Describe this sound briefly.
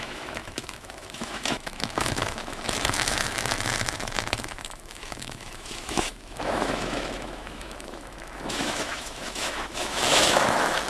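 Wet block sponges squeezed and rinsed by hand: water squelching and pouring out in repeated swells, with many small crackles throughout.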